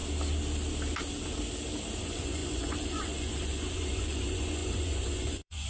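Steady background hiss over a low hum, with one sharp click about a second in and a few faint ticks. The sound drops out for a split second near the end.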